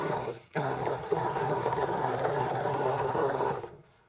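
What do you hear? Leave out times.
Craftsman 22-inch scroll saw running and cutting a curved outline in a wooden board: a steady, sewing-machine-like hum and clatter of the reciprocating blade. It cuts off abruptly and comes back several times.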